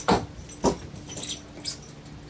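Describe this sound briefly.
A small dog scuffling about at play with a toy.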